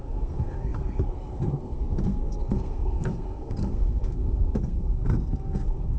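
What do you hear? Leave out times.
Wind buffeting the microphone of a handheld action camera as a steady low rumble.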